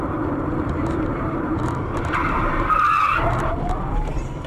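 A car's tyres skidding for about a second, roughly two and a half seconds in, over steady engine and road noise.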